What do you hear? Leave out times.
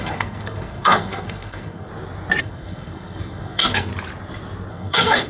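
Kitchen utensils knocking and clinking against pots and dishes during cooking: about ten sharp, irregular knocks, each with a brief ring.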